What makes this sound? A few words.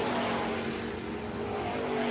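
race car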